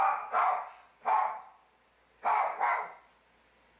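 Dog barking: five barks in three bunches, a quick pair, a single, then another quick pair.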